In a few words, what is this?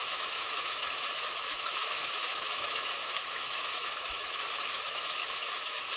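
hiss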